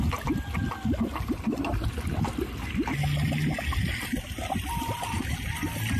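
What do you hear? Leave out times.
Homemade plastic-bottle wind spinner, a rat and bird scarer, turning in the wind and clattering on its metal rod in a fast, uneven run of clicks.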